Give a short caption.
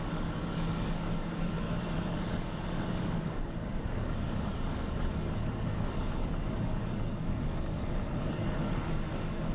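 Engine and tyre noise heard inside a truck's cab at highway speed.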